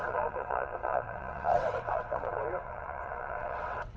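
A distant station's reply coming over a ham radio's speaker on HF single sideband. The speech is squeezed into a narrow, tinny band and sits in a steady hiss of static.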